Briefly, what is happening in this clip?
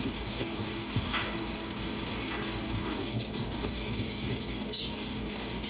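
Pod coffee maker brewing: a steady pump hum with a low rattle, with a few light clicks of cup and counter.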